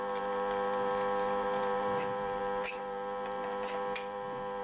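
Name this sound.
hum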